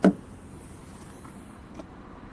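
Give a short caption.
Volkswagen Polo tailgate being opened with its VW badge release.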